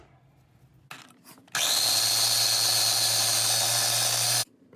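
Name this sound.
food processor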